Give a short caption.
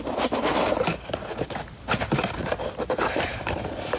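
Hands handling and opening a small cardboard speed-cube box: scattered light taps, scrapes and rustles.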